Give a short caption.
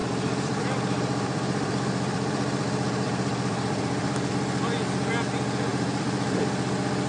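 Exmark Lazer Z zero-turn mower engine running at a steady, even speed as the mower is driven along a paved road.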